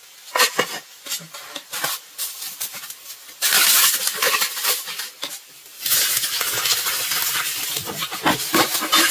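A metal cooking pot being handled over a campfire: scattered knocks and clicks, then from about three seconds in longer stretches of scraping and clattering as the lidded pot is lifted off the fire and set down on bamboo poles.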